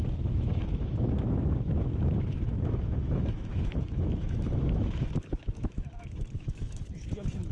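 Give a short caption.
Mountain bike descending a loose gravel road at speed: tyres crunching over stones and the bike rattling over bumps, with wind rumbling on the camera microphone.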